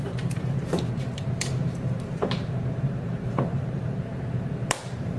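Plastic links of a cable carrier (drag chain) being handled and pressed together, giving a handful of scattered clicks and snaps as the yellow side pieces are popped back into place; the sharpest snap comes near the end. A low steady hum runs underneath.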